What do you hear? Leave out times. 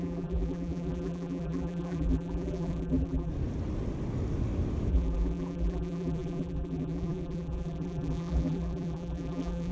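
Surf breaking and washing over shoreline rocks, with wind buffeting the microphone.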